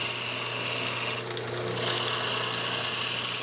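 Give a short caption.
Wood lathe running with a steady hum while a turning tool cuts into the spinning cocobolo, hollowing out the inside of a small box.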